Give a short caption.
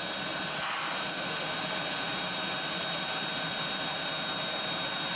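C10 steam tank locomotive standing with steam up, hissing steadily.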